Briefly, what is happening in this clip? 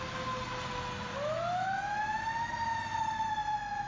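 Siren of a Pierce aerial quint fire truck wailing.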